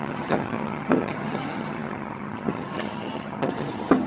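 Footsteps on a barge's riveted metal deck: five or six dull knocks at uneven spacing over a steady background hiss.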